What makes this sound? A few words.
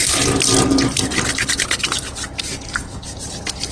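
sink faucet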